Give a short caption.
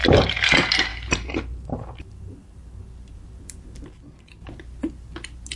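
Close-miked eating of a crumb-coated mozzarella corn dog in cheddar cheese sauce.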